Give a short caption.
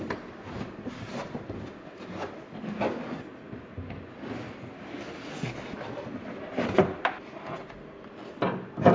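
Knocks and rattles of a car's trunk floor panel and spare wheel being handled.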